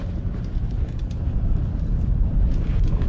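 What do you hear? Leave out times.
Vintage Miyata 710 steel road bike rolling along a concrete sidewalk.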